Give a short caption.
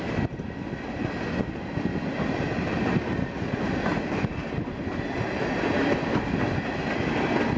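Union Pacific coal train's cars rolling steadily past, steel wheels running on the rails.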